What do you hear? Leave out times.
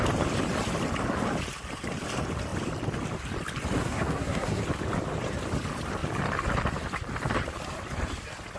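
Wind buffeting the microphone over water rushing along the hulls of a Windrider 17 trimaran under sail, a rushing noise that swells and eases.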